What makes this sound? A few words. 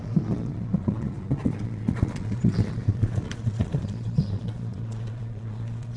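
horse hooves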